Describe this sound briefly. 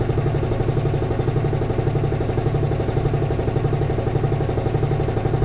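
Speedaire 5Z404 belt-driven electric air compressor, freshly rebuilt with a new connecting rod and rings, starting suddenly and running steadily with an even, regular pulsing as it pumps up the tank.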